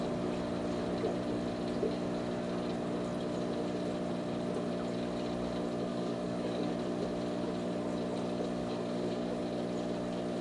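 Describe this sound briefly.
Aquarium water pump running with a steady, even hum made of several low tones, unchanging throughout.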